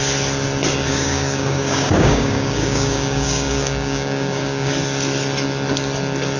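Steady electrical hum with many even tones, with a faint click just under half a second in and one sharp thump about one and a half seconds in.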